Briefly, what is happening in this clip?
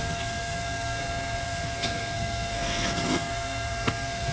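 A steady electrical hum with a thin high whine, with a few brief soft rustles and faint ticks over it.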